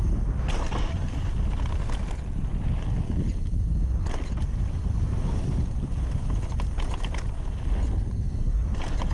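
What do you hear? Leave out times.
Wind rushing over a GoPro's microphone on a fast mountain-bike descent, with the bike rattling and its tyres clattering over wooden boardwalk planks and dirt in many short knocks.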